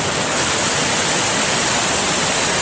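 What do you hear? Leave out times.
Waterfall in flood: a swollen torrent of whitewater pouring over rock slabs as a steady, dense rush of noise.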